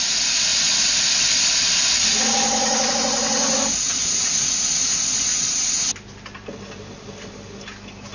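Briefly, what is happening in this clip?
Steady hiss of a spray-mister coolant nozzle on a CNC lathe.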